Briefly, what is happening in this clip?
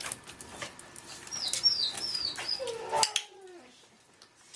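A Chihuahua searching scent vessels: bouts of rapid sniffing and scrabbling, with short high-pitched whimpers and a few sharp knocks.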